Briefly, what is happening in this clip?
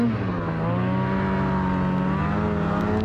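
Mountain snowmobile engine revving up and down as the sled ploughs through deep powder, its pitch rising and falling with the throttle.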